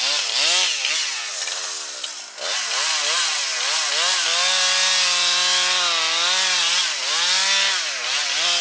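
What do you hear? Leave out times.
Husqvarna two-stroke chainsaw cutting into a large tree trunk.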